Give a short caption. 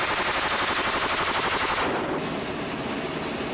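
M240 7.62 mm belt-fed machine gun firing long bursts of rapid, even shots from the open ramp of an MV-22B Osprey in flight. There are four bursts.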